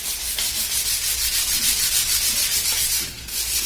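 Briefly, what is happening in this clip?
Stiff scrub brush rubbed rapidly back and forth over a ceramic squat toilet coated with baking soda, scouring at crusted scale.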